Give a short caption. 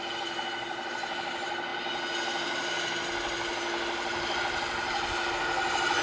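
Large scale radio-controlled Mil Mi-8 model helicopter in flight, its rotors and drive giving a steady whine with several tones at once.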